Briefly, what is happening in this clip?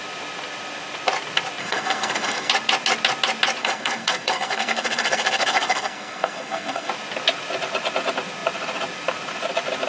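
Rubber brayer rolled through tacky black printing ink over an ink slab and a carved oak woodblock.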